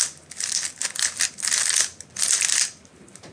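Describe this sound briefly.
DaYan GuHong Pro 55 mm 3x3 speedcube being turned fast in a timed solve.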